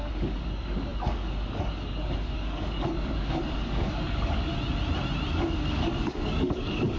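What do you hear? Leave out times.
London Midland Class 350 Desiro electric multiple unit running into the platform.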